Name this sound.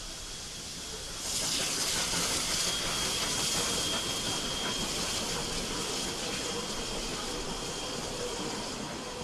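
steam locomotive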